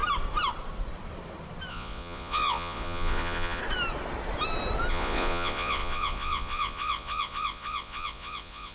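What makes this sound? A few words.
birds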